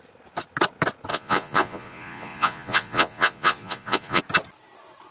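Metal hand plane shaving a small wooden block in quick, short strokes, about four a second. There is a brief pause near the start, and the strokes stop about four seconds in.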